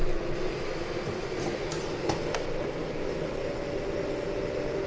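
VEVOR diesel heater's blower fan running in fan-only mode with no combustion, a steady hum whose pitch creeps up around the middle as it settles at the higher level-4 speed. A few light clicks about two seconds in.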